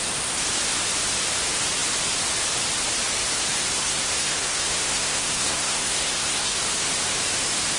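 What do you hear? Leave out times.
White noise: a steady, loud, even hiss, strongest in the high frequencies.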